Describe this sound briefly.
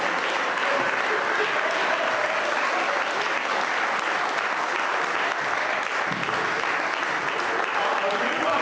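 Audience applauding steadily for the whole stretch, with scattered voices and calls mixed into the clapping.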